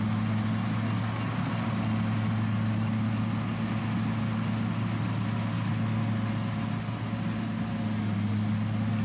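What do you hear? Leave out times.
Kubota rice combine harvester's diesel engine and threshing gear running steadily under load as it cuts rice: a constant low hum with a broad rushing noise over it.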